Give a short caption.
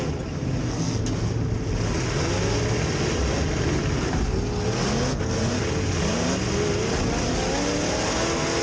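Demolition derby car's rear-mounted V8 engine, heard from inside the stripped car, revving up and dropping back over and over as the car is driven around.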